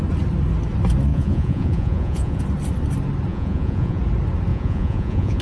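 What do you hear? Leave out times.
Steady low rumble inside a parked pickup truck's cab, with a few faint clicks and knocks.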